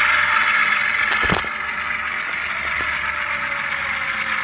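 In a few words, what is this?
model locomotive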